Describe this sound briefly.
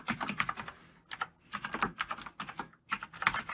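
Typing on a computer keyboard: runs of quick keystrokes in bursts, with short pauses between.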